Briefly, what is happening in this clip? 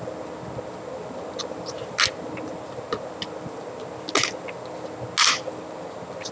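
Paper-stock trading cards being flipped off a stack one at a time by hand: scattered short snaps and rustles of card against card, about half a dozen.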